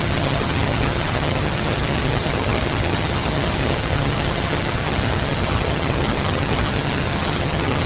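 Steady, even hiss of background noise, with a few faint clicks about two and three and a half seconds in.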